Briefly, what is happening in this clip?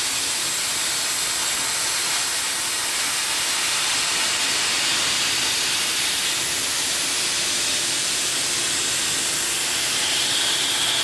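Torch of a Messer CNC plasma cutting table cutting metal plate.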